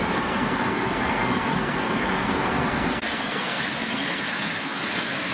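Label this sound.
filling machine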